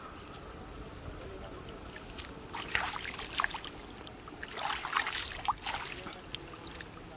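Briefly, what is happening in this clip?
Water splashing and sloshing in a few short bursts.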